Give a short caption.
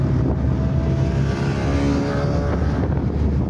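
Motorcycle engine running with wind noise while riding.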